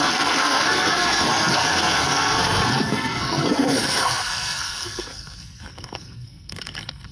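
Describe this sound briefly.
Power ice auger drilling through pond ice, running loud and steady.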